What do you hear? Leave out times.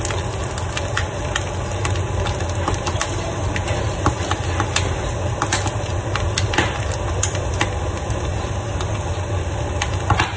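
Rice cake frying in oil in a non-stick pan, with scattered crackles and pops over a steady low hum.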